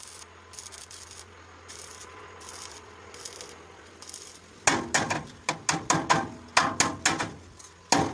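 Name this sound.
metal striking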